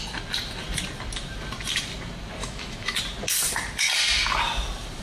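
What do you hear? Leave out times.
Close-up eating of boiled crayfish: irregular crackles and clicks as the shells are cracked and peeled by hand, with sucking and chewing sounds at the mouth and a few longer, louder sucks.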